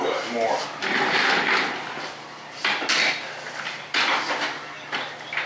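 Clatter of parts and tools being handled on a workbench, with a few sharp knocks in the second half, the loudest about halfway through. Indistinct voices in the first half.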